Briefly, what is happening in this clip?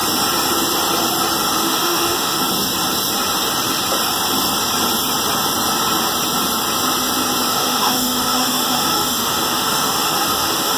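Gas welding torch and its air feed running with a steady rushing hiss.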